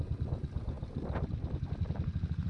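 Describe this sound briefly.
Motorcycle engine running at low road speed, its exhaust pulsing in a fast, even beat.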